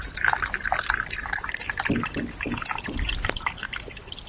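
Water running from a dispenser tap into a small plastic cup, filling it with a gurgling trickle that tapers off near the end.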